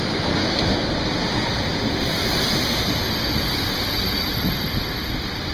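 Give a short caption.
ET2M electric multiple unit rolling in along the platform and slowing to a stop, its rumble fading.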